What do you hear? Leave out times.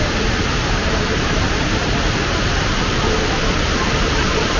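The HSBC Rain Vortex indoor waterfall: a large mass of falling water making a steady, even rush.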